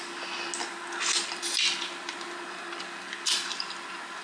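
Close-up eating sounds: a person chewing and sucking seafood, with a handful of short, wet mouth smacks and clicks, the sharpest about three and a half seconds in.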